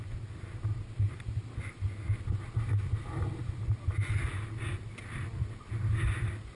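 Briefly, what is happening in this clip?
Muffled bumps and rustling picked up by a helmet-mounted action camera as the wearer moves his head and hands.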